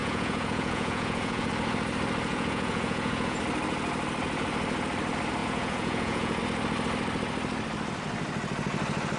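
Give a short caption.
An engine running steadily.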